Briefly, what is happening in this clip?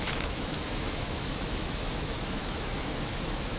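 Steady rushing noise throughout, heaviest in the low end.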